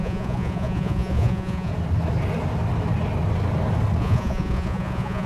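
Bus running at highway speed, heard from inside the passenger cabin: a steady, low engine and road rumble.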